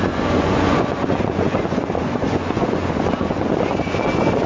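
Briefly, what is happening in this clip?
A Regal cabin cruiser's engine runs at low harbour speed with a steady low hum, over water rushing along the hull and wind buffeting the microphone.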